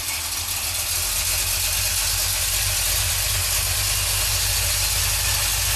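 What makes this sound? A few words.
truck engine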